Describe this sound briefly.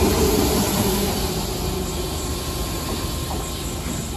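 Keihan 8000-series trains passing at a station: the wheels clatter over rail joints in a rapid run of clicks over a steady rumble.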